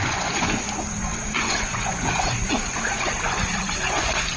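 Pool water splashing as a child swims front crawl, arm strokes and kicking feet slapping the surface, with the strongest splashes at the very start. A steady high hiss runs underneath.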